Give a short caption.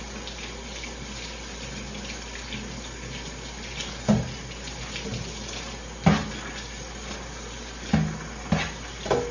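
Kitchen tap running steadily into a sink.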